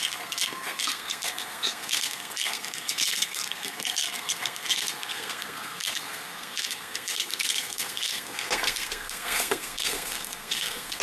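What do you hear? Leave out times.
Plastic 4x4 Rubik's cube being turned by hand: quick, irregular clicks and rattles as its layers snap round, coming in runs with short pauses between them.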